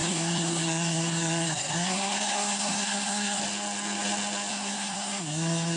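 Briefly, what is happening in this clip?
Usha electric mixer grinder running with its steel jar, blending fruit pieces and milk, lid held down by hand.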